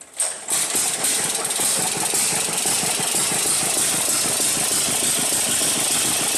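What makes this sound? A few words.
tractor engine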